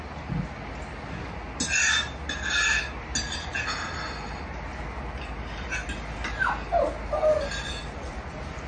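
Forks scraping and clinking against dinner plates during a meal, loudest about one and a half and two and a half seconds in, then a few lighter strokes. Near the end a short high whine falls in pitch.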